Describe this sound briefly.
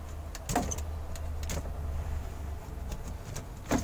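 Sparse light clicks and taps of small objects being handled, a dozen or so at uneven intervals.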